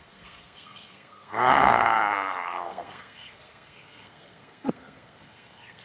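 A man's loud, drawn-out vocal sound that starts suddenly about one and a half seconds in and slowly falls in pitch over about a second and a half. Birds chirp faintly in the background.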